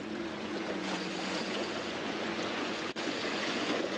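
Shallow seawater washing and lapping over the rocks at the shoreline, a steady hiss of water. Under it a boat's motor drones in the background, its hum sinking slightly in pitch over the first couple of seconds.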